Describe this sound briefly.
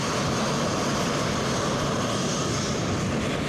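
Twin Rolls-Royce Turbomeca Adour turbofans of SEPECAT Jaguar jets running on the ground as they start up, with a loud whine rising slowly in pitch over the deep engine hum.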